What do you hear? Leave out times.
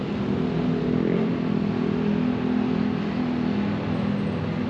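Road traffic: motor vehicle engines running over a steady hiss of traffic.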